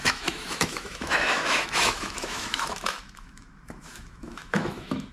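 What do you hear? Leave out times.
Cardboard packaging being handled: box lids and inserts rustling, scraping and knocking as they are lifted out and set down.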